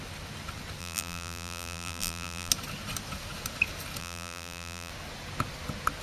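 Glass stirring rod clicking against the inside of a small glass beaker while a powder mixture is stirred: about eight sharp, irregular ticks, one with a brief glassy ring.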